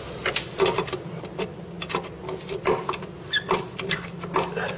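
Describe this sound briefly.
Metal fittings and braided steel hoses being handled against a ceramic washbasin: scattered clicks, taps and scrapes.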